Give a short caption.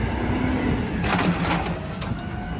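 Peterbilt 320 side-loader garbage truck's compressed-natural-gas engine running, its revs and hydraulic whine rising and falling repeatedly as the automated arm lifts and dumps trash carts. Several sharp bangs come as the carts strike the arm and hopper.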